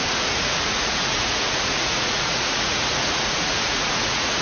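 Loud, even FM receiver static from a software-defined radio tuned to the ISS 145.800 MHz amateur downlink, brightest in the treble, with no voice on the channel: the open-squelch hiss of a gap between transmissions.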